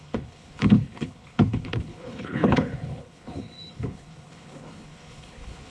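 A run of sharp knocks and bumps against a plastic fishing kayak, loudest about a half, one and a half and two and a half seconds in, with a short high beep near the middle.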